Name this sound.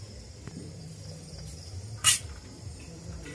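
spoon and plates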